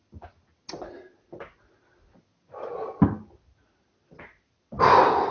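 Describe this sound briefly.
A man breathing hard, winded by a short, intense workout.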